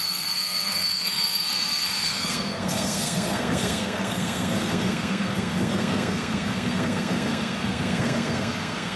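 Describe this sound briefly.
Container freight train behind an ES 64 F4 (Class 189) electric locomotive braking to a stop.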